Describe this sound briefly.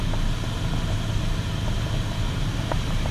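Cessna 152's four-cylinder Lycoming engine and propeller running steadily, heard from inside the cockpit with wind rush over the airframe.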